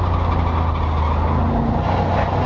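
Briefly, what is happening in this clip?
Enduro race car's engine at full throttle, heard from inside the cabin.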